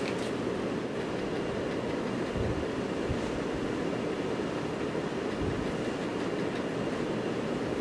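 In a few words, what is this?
room tone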